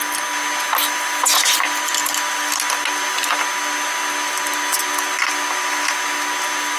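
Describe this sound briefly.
Scattered sharp clicks and taps of a stepper driver's metal case and small hand tools being handled on a workbench mat as the driver is reassembled, over a faint steady electrical hum.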